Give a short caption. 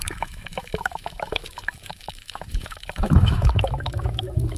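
Muffled underwater sound: water moving and bubbling around the camera.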